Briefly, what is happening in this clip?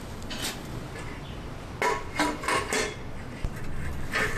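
Metal flower-stand parts clanking and clinking as they are handled and fitted together, in irregular knocks.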